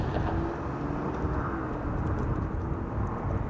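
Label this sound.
traffic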